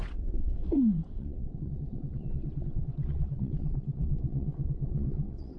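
Weddell seal calling underwater: one loud falling call about half a second in, then a fast, low pulsed trill of about ten pulses a second lasting some four seconds.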